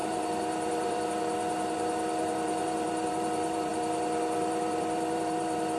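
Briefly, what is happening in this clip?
Denford Novaturn CNC lathe running under program with its spindle at a steady speed: a steady hum of several held tones over a light hiss.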